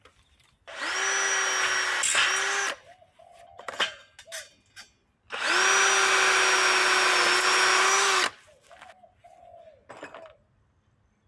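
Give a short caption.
Electric drill running in three bursts.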